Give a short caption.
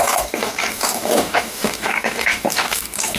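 Close-miked eating sounds of spicy tteokbokki with melted cheese.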